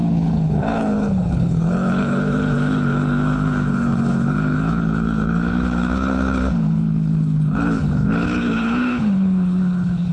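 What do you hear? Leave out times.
Kart cross buggy's engine running hard, its pitch rising and falling again and again with the throttle, with short dips where it eases off for the turns.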